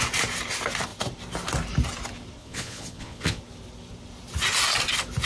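Paper money and plastic binder sleeves being handled on a desk: light rustles and small taps, a quiet stretch past the middle, then a louder rustle near the end.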